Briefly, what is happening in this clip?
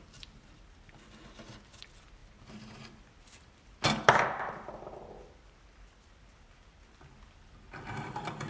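Sharp metal clanks and knocks, with bursts of small clicks, from a wrench and the rusty steel parts of an antique air pistol being worked apart.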